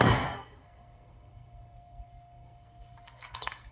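Kitchen items knocked together as they are handled on a shelf and counter: a sharp clink with a brief ringing at the start, then a few softer clicks and rustles about three seconds in.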